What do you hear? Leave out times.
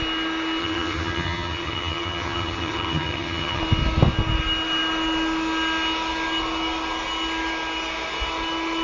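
Handheld vacuum cleaner running with a steady whine. A few low thumps and rumbles come through now and then.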